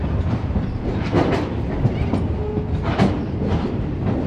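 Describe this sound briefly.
A train rolling past with a steady low rumble.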